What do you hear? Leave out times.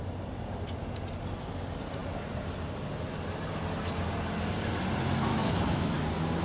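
Propane delivery truck approaching, its engine growing louder and easing in pitch as it slows.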